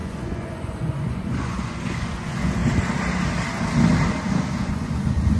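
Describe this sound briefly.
Diesel engine of a compact track loader fitted with a forestry mulcher head, running steadily as the machine moves across a land-clearing site.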